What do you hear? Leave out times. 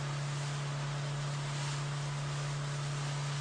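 Sailboat's outboard motor running at a steady cruising speed, with a constant low drone and the rush of water from the wake.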